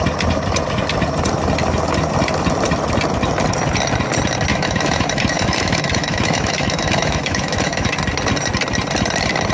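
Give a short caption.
Stationary diesel engine running steadily with a fast, even beat, driving a belt-driven irrigation water pump.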